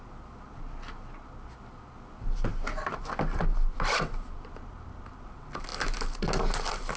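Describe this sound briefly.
Hands handling a shrink-wrapped cardboard box of trading cards.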